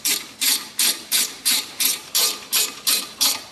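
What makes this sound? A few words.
ratchet wrench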